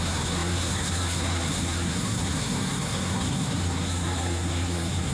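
Caterpillar 320D hydraulic excavator's six-cylinder C6.4 diesel engine running steadily with a low drone.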